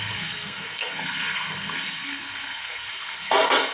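Chicken and potatoes sizzling steadily in an open frying pan, with a small click about a second in and two sharp knocks in quick succession near the end.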